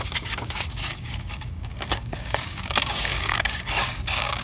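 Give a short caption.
Scissors snipping through a sheet of green paper, cutting out a shape in a run of short, irregular cuts, with the paper rustling as it is turned.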